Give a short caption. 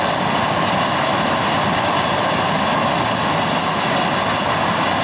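Home-built gas-turbine jet engine on a kart starting up on propane.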